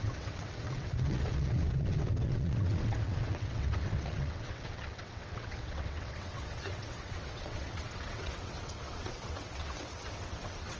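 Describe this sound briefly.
Thunder rumbling over steady rain.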